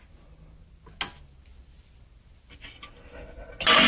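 A lathe's clear plastic chuck guard being handled and swung shut: a single sharp click about a second in, then near the end a loud hard clack with a short ringing tail. The lathe itself is not running.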